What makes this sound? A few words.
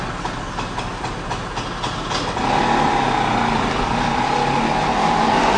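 vehicle engine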